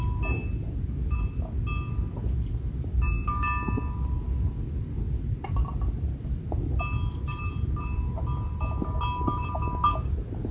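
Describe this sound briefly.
Bells clinking and ringing irregularly, each strike ringing on briefly, as the grazing water buffalo move, over a steady low rumble.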